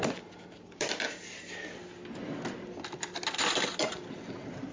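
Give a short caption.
Irregular clicks, taps and short scrapes from handling a plastic drip coffee maker and a coffee spoon.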